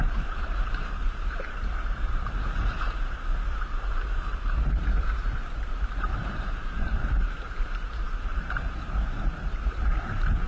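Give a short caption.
Paddle strokes in the water and water lapping against the hull of an Intex Explorer two-person inflatable kayak, over a steady low rumble.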